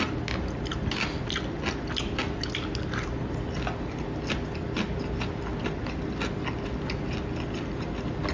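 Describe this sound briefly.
Close-up chewing and crunching of crispy glutinous-rice fried pork (chapssal tangsuyuk).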